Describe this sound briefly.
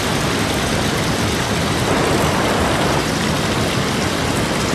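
Mountain stream running over rocks: a steady rushing of water.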